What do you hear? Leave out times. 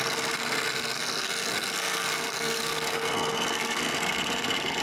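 Carbide negative-rake scraper cutting the inside of a spinning epoxy-resin-and-hardwood bowl on a wood lathe, a steady hissing scrape as shavings fly off.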